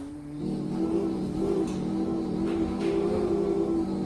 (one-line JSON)
{"title": "Shap, UK - Moaning wind", "date": "2022-01-01 19:20:00", "description": "Window moaning in stormy weather. Zoom H2N", "latitude": "54.52", "longitude": "-2.67", "altitude": "260", "timezone": "Europe/London"}